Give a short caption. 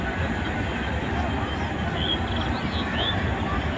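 Outdoor ambience.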